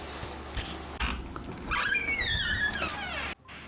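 A dog whining in a run of high, falling cries for about a second and a half, cut off suddenly, after a couple of knocks and rustling.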